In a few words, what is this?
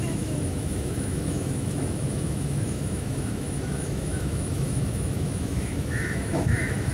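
bird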